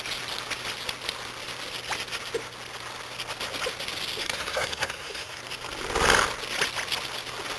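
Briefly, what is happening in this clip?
A flock of California quail feeding in snow: a steady patter of small soft clicks and scratches as they peck and shuffle.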